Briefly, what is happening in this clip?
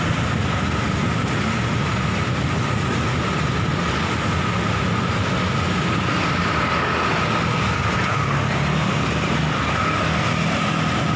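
Steady road-traffic noise heard from a moving vehicle: motorcycle and car engines running close by, with a thin steady whine throughout.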